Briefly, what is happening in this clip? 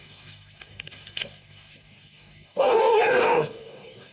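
A dog barking.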